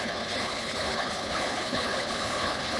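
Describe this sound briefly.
Peppercorn A1 Pacific steam locomotive 60163 Tornado standing with steam hissing steadily.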